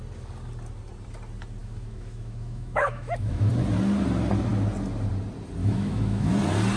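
Chevrolet Silverado pickup's engine idling steadily, then revved in a few rising and falling surges from about three and a half seconds in. Just before the revving, a dog gives a short high yelp.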